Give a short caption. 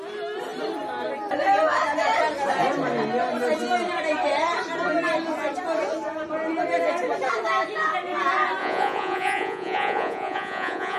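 Several women crying and lamenting aloud in mourning, their wailing voices overlapping without a break.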